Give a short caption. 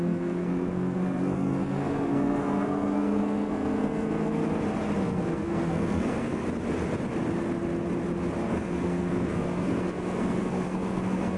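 Car engine heard from inside the cabin at racing pace on a track.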